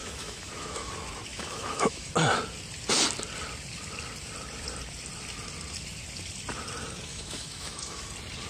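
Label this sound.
noise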